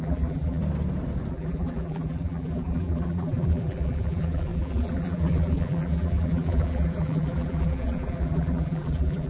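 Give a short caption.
Steady low rumble of a car driving through deep floodwater, heard from inside the cabin, with an even hiss of moving water over it.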